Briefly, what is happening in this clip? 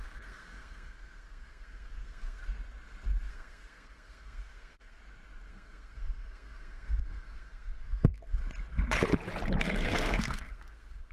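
Whitewater rapids rushing steadily around a kayak, with rumbling bursts of water striking the boat and the camera.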